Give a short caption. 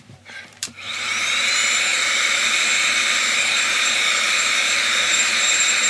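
Handheld hot-air blower drying wet watercolour paint.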